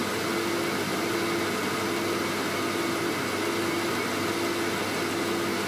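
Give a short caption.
Band saw running steadily with a regular pulsing hum while its blade cuts through a plywood board.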